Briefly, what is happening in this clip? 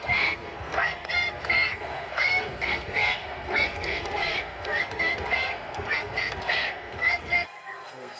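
A person shouting a chant close to the microphone, short shouted syllables repeated in steady groups over and over, over the noise of a large arena crowd.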